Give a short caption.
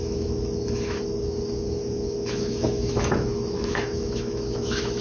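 Hands handling a hardcover photo book: a few faint rustles and taps on the pages.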